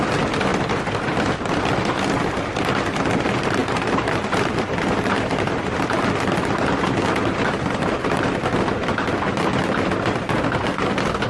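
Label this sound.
rain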